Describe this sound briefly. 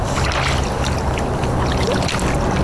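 River water splashing and lapping against a kayak hull as the boat moves, with scattered irregular knocks and ticks over a low steady hum.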